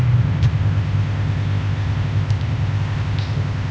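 Steady low hum of a desktop gaming PC running at idle, its fans and liquid-cooler pumps spinning, with a few faint ticks over it.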